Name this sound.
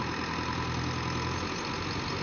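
backhoe loader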